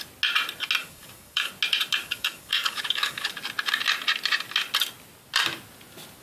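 Small screwdriver turning out the screws of a laptop hard drive's metal caddy: quick runs of light metallic clicks and ticks, with one sharper click about five and a half seconds in.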